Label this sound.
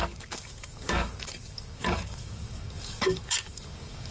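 wood chopping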